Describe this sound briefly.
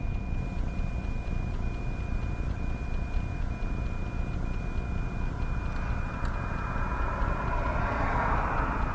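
Steady low rumble in a stopped vehicle.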